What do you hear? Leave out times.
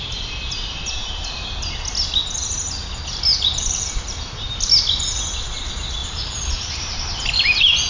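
Several songbirds singing and calling over one another in woodland, a continuous mix of chirps, whistles and trills.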